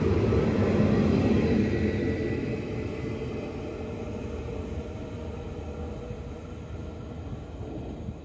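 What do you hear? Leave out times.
BreizhGo double-deck electric train passing, a steady rumble and rush of wheels on rail with faint whining tones.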